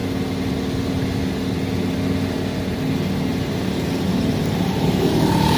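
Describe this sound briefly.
Street traffic: a steady engine hum, with motor vehicles passing.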